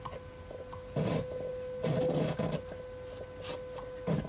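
Steady sine-wave test tone through a 1976 Playmaster Twin 25 kit amplifier, broken by bursts of scratchy crackling about a second in, around two seconds in and near the end as the front-panel knobs are turned: scratchy, dirty potentiometers, the balance pot among them.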